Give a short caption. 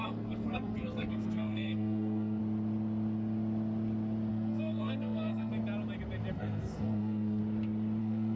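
Turbocharged 1JZ-GTE VVTi inline-six engine heard from inside the cabin, driven through the gears: the engine note holds steady at moderate revs.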